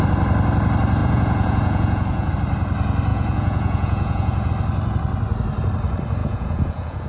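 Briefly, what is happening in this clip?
Scania T144 530's 14-litre V8 diesel idling.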